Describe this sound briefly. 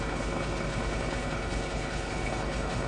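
Steady electrical mains hum in the sound system, a buzz made of many steady tones that holds level throughout.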